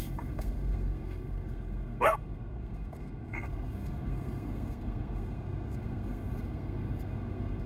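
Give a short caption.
Steady low road and engine rumble of a car driving, heard inside the cabin.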